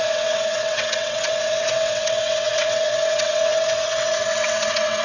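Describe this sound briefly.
Transparent plastic model four-cylinder engine kit running on its small electric motor: a steady whine with rapid clicking of the plastic pistons, crank and valve train.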